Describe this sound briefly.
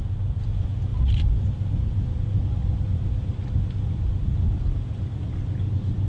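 Wind buffeting an outdoor microphone: a steady, wavering low rumble.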